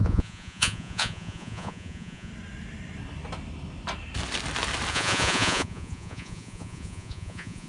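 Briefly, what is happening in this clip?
Breaded northern pike fillets frying in oil in a pan on a camp stove.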